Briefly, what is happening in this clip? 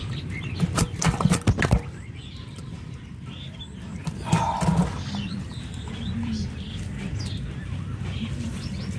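Live fish flapping against a woven bamboo basket.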